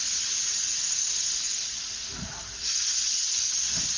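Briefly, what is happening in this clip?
S160 2-8-0 steam locomotive hissing steam.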